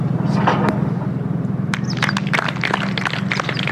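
A steady low hum runs throughout, with scattered sharp clicks from about halfway on.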